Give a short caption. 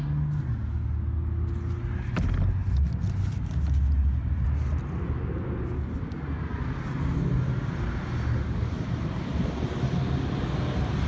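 Steady low rumble of road traffic.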